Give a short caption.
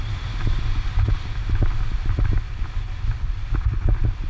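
Wind rumble on the microphone and constant knocking and rattling of a mounted action camera jolting over a rough gravel dirt road.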